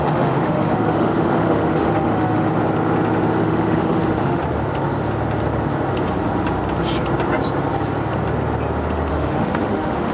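Volvo D13 inline-six diesel engine of a Prevost X345 coach, heard from inside the passenger cabin while the coach is under way: a steady drone, its pitch shifting about halfway through.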